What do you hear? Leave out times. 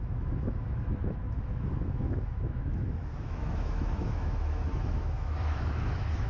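Low rumble of a car driving in city traffic, with wind buffeting a camera microphone mounted on the car's outside.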